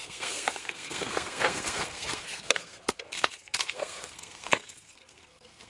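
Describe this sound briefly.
A soft fabric suitcase being handled.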